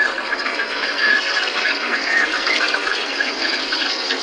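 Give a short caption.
Many birds chirping and trilling over a steady background hiss, a busy natural soundscape.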